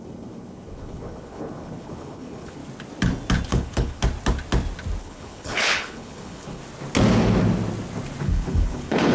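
Thunderstorm: rain with thunder. A quick run of about eight sharp cracks comes about three seconds in, a loud thunderclap about seven seconds in dies away, and another loud clap starts near the end.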